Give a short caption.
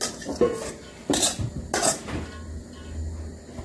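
Metal serving spoon clinking and knocking against stainless steel pots while spooning boiled basmati rice from one pot into another, about nine separate clinks, a few ringing briefly.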